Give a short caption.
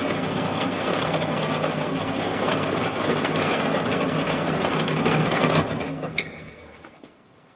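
Bench pillar drill running with its 5.5 mm twist drill cutting into a steel block as a steady machine hum.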